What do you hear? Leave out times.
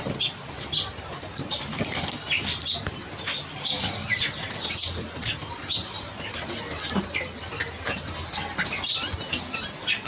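A knife cutting and scraping fish pieces held against a brick, in irregular clicks, scrapes and knocks.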